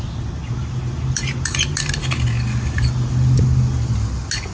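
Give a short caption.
Metal spoon clinking a few times against a small ceramic bowl and scraping sauce onto the food.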